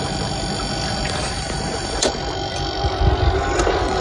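Portable countertop ice maker running its harvest cycle, a steady motor hum as the heated rods release the cubes, with one sharp click about halfway through. Near the end a low rumble and a slowly rising whine come in.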